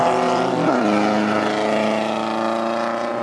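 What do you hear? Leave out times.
Several off-road race cars accelerating hard on a dirt track, engines revving high with notes rising through the gears.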